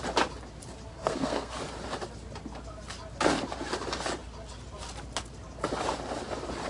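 Paper slips rustling as a hand rummages through them inside a bag, in repeated short bursts with a few sharp crinkles.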